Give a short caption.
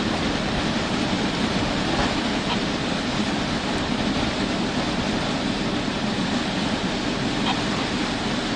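Steady noise of hurricane wind and driving rain, with storm-driven waves splashing against a marina seawall and docks.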